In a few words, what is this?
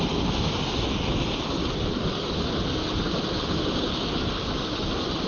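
waterfall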